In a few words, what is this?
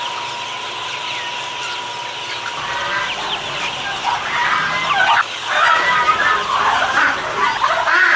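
chicken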